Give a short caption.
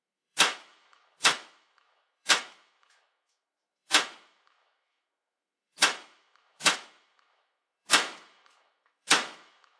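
Smith & Wesson M&P15-22P .22 LR semi-automatic pistol fired in slow, aimed single shots.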